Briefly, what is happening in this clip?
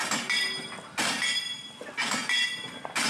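A rake of railway coal wagons and a brake van moving slowly.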